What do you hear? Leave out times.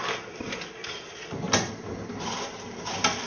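Scattered knocks and clinks of an aluminium baking tin being handled and slid on the metal oven floor of a wood-burning cookstove.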